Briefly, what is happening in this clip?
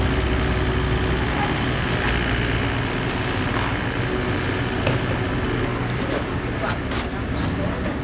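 Outdoor flood-cleanup din: a heavy machine's diesel engine runs steadily under scattered scrapes and knocks of shovels and brooms working wet mud, with indistinct voices around.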